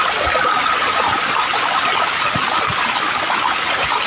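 Running water, a steady even rush from a nearby stream or waterfall, with a few faint ticks over it.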